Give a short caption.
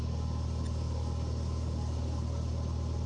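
Cessna 182's six-cylinder piston engine and propeller droning steadily, heard from inside the cabin.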